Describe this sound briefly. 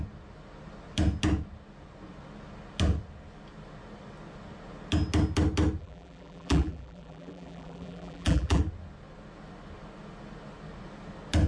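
Hammer tapping a wood chisel into the edge of a thin, hollow fiberboard door, cutting the latch faceplate recess deeper. The taps come in short groups of one to five sharp strikes.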